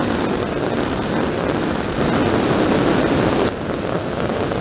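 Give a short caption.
Onboard audio from a small RC plane in flight.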